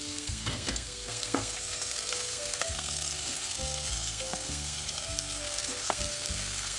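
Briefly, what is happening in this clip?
Food frying in hot oil in a wok.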